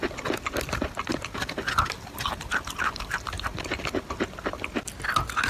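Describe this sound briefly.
Close-up crunching and chewing of school chalk: a dense run of sharp, crackling crunches as the chalk is bitten off and broken up between the teeth, mixed with wet mouth sounds.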